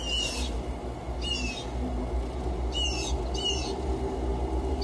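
A songbird calling several times, a second or more apart, each call a quick, high run of notes sliding downward. A low, steady rumble lies underneath.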